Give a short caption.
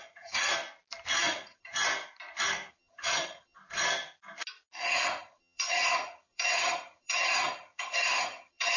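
A round file rasping along the cast-metal body of an old meat grinder clamped in a vise.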